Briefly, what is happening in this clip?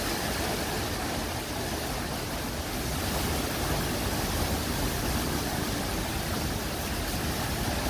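Derecho straight-line winds and driving rain: a steady rushing noise with gusts buffeting the microphone.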